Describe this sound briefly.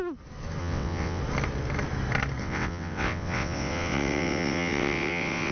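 Yamaha RX-King single-cylinder two-stroke motorcycle with a stock-style expansion exhaust, accelerating hard through several gears: the revs climb and drop back at each shift.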